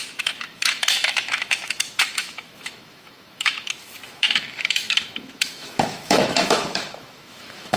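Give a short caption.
A small die-cast toy car handled and rolled on a tabletop: irregular clicks, taps and rattles from its parts and wheels.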